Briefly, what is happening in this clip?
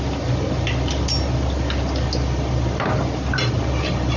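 Stainless-steel slotted skimmer clinking and scraping against a wok and a wire-mesh strainer as fried sesame balls are lifted out of the oil: scattered light knocks.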